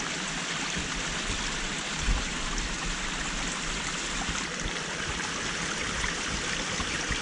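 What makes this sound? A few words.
stream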